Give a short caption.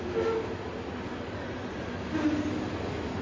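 Freight cars of a manifest train rolling past on jointed track: steady wheel-and-rail rumble with irregular clacks as the wheels cross the rail joints.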